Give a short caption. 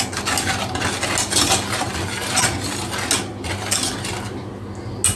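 Wire whisk stirring a chocolate sauce in a stainless steel saucepan, its wires scraping and clicking against the pot's sides and bottom in quick, irregular strokes.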